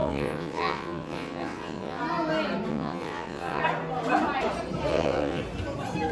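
Indistinct chatter of several people talking at once in a restaurant dining room.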